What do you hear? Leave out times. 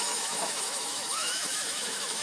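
Electric motors and gears of radio-controlled scale crawler trucks whining as they creep up a dirt rut, the pitch wavering and gliding with the throttle.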